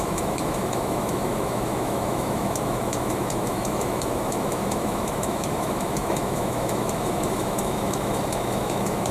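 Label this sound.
room tone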